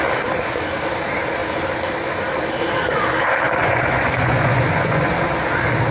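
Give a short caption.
Hot oil sizzling steadily in a steel kadai as lumps of green-pea bonda dough are dropped in by hand. Each drop sets off a short, louder burst of fizzing.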